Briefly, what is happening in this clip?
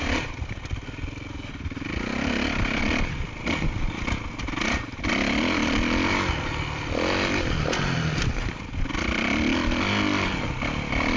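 Dirt bike engine revving up and easing off again and again as it is ridden hard around a motocross track, picked up by a chest-mounted camera with wind noise over the microphone.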